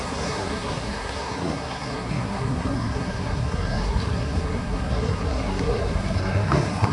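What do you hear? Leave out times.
Street traffic noise with wind rumbling on the microphone, heard from a moving bicycle.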